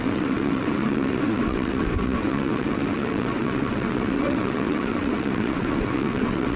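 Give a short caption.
Steady, even background noise.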